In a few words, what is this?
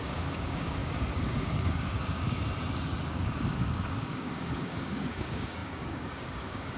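motor grader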